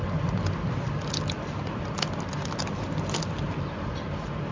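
Thin plastic shrink-wrap crackling in short, irregular crinkles as it is peeled off a cardboard phone box, over a steady low hum.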